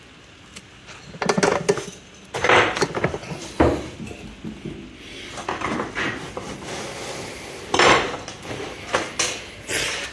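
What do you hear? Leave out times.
Scattered clicks, knocks and clinks of hard objects being handled around a potter's wheel, with a few louder knocks among them.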